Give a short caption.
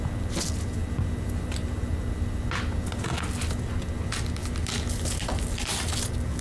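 Knife cutting into and peeling a whole onion on a plastic cutting board: irregular knife taps and the crackle of dry onion skin being pulled off, over a low steady hum.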